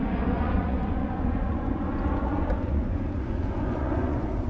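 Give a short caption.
Twin-engine jet airliner climbing away after takeoff.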